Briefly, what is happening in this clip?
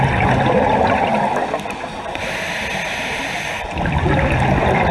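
Scuba regulator breathing underwater.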